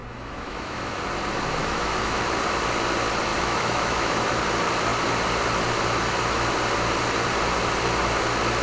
Sound effects > Other mechanisms, engines, machines
MACHFan-Blue Snowball Microphone, MCU Large, Turn On, Run, Off Nicholas Judy TDC
A large fan turning on, running and turning off.